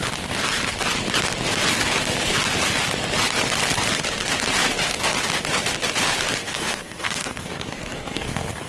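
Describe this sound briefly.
Black Cat 1.21 Gigawatts firework crackling continuously, a dense rain of small pops and hiss.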